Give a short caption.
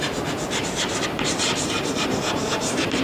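Chalk writing on a chalkboard.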